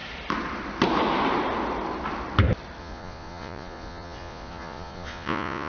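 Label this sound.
tennis racket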